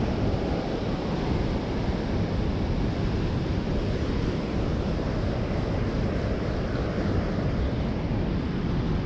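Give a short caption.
Turbulent white water rushing out of a hydro canal spillway, a steady loud wash of noise, with wind buffeting the microphone.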